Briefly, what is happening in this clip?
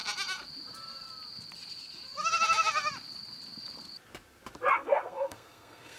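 Goats bleating in a pen, several separate calls.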